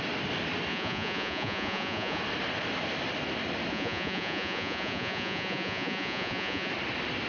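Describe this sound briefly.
Boeing 787 airliners' jet engines running on the ground as the jets roll along runway and taxiway: a steady rush of jet noise.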